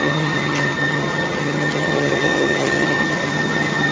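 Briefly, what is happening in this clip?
Carpet-cleaning vacuum motor running steadily, with a constant high whine over a low hum.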